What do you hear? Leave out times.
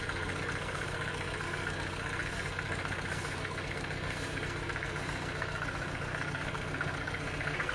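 Stationary diesel engine driving a band sawmill, running steadily.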